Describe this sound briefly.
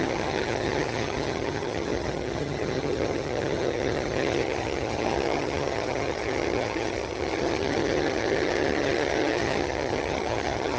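Ocean surf breaking and washing up the beach.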